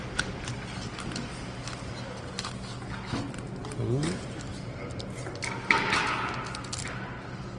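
Small cardboard box with tape being pulled apart by hand: scattered small clicks and scrapes, with a longer scratchy tearing sound about five and a half seconds in.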